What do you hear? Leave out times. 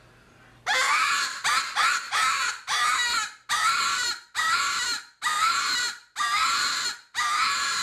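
Rabbit distress cries blown on a double-reed coon squaller predator call.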